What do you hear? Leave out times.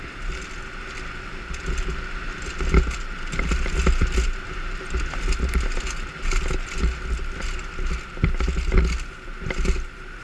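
Specialized Demo 8 downhill mountain bike descending a bumpy dirt trail: wind rumble on the camera mic and tyre noise, with frequent knocks and rattles from the bike over bumps, growing louder as speed builds. A steady high hum runs underneath.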